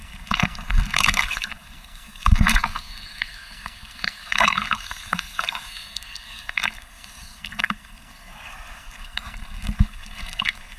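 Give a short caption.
Small sea waves sloshing and splashing against a waterproof action camera at the water's surface. Irregular sharp slaps come over a low rumble of water, with gurgling as the housing dips under now and then.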